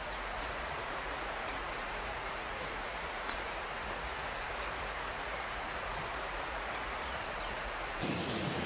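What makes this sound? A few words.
insects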